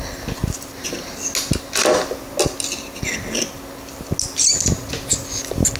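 Scattered light clicks, taps and rustles of handling, from the pencil and the recording device being moved over paper, over a faint steady hum.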